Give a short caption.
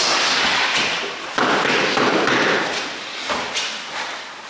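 Irregular thuds and slaps of bodies, hands and bare feet hitting the training mats, echoing in a large hall.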